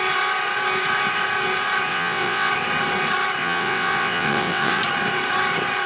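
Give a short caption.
Electric bicycle's small 5-pound motor and single-chain reduction drive whining steadily as it pulls hard up a steep grade in first gear, drawing about 1200 watts.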